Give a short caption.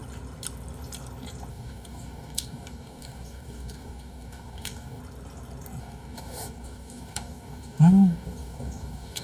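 Close-miked eating of a rice-in-soup dish: scattered sharp, wet mouth clicks while chewing.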